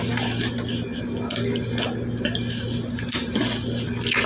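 Close-up mouth sounds of a person biting and chewing food, with a few sharp crunchy clicks, the loudest two near the end, over a steady low hum.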